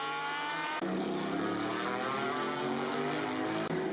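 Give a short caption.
Racing motorcycle engines revving hard as the bikes accelerate past, the pitch climbing and dropping again and again with each gear change and as the bikes come and go.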